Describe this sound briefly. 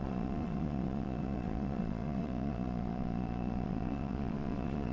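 John Deere S680 combine running, heard from inside the cab.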